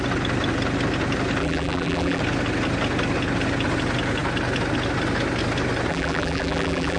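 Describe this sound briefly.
Tractor engine running steadily while it pulls a potato digger, with the digger's rod-chain elevator rattling continuously as it sifts soil and potatoes.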